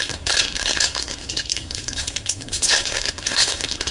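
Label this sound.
card pack wrapper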